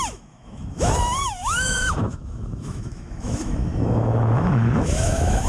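FPV racing quadcopter's brushless motors and T-Motor 5138 propellers whining, the pitch climbing and falling sharply with each throttle punch. The motor sound nearly drops out twice where the throttle is cut, leaving a rush of air, before climbing again near the end.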